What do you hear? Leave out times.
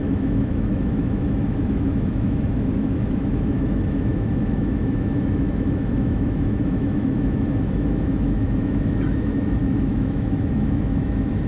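Airliner cabin noise of an Airbus A319 with CFM56 jet engines: a steady, loud rush of engine and airflow noise with a steady fan whine over it.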